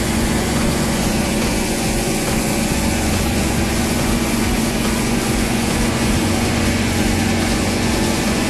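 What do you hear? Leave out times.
New Holland 8070 combine harvester running steadily, its diesel engine and machinery working while the unloading auger pours out harvested rice.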